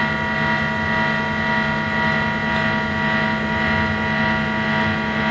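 Electric guitar noise through a Zoom G1X multi-effects pedal: a steady droning whine over a low hum, with many held tones stacked together, likened to a jet's turbine. It cuts off at the very end as a different, lower tone takes over.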